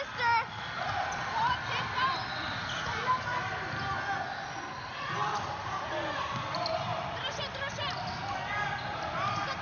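Basketball game on a hardwood gym court: sneakers squeaking in many short chirps, the ball bouncing, and voices calling out over the play.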